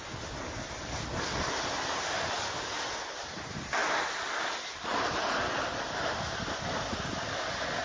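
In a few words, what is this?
wind noise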